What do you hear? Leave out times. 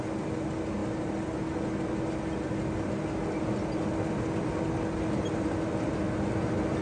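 Rice combine harvester's engine running steadily, a continuous drone with a constant hum.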